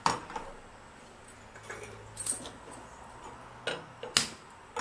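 Metal cookware clanking on a gas stove's steel grate as a non-stick kadai is shifted and a small tempering ladle is set down on a burner. About six separate sharp knocks and clinks, the loudest right at the start and about four and a half seconds in.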